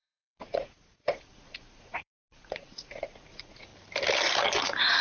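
Close-up mouth sounds of a person chewing, with faint small clicks at first and louder from about four seconds in.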